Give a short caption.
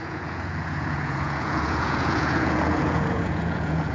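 Diesel-electric U20 locomotive running under power as it approaches and passes close by, its engine noise building steadily.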